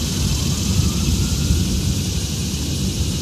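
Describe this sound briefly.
Annual cicadas buzzing steadily in a continuous high chorus.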